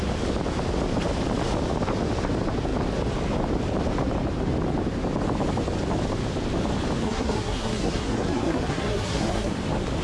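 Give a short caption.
Strong wind buffeting the microphone in a steady low rumble, with choppy waves splashing against a concrete seawall.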